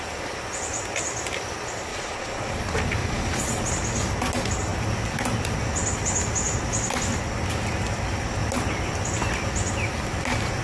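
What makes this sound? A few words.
crutches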